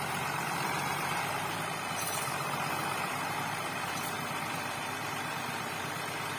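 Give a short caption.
Deutz-Fahr Agrotron tractor's diesel engine running steadily as the tractor moves slowly into position.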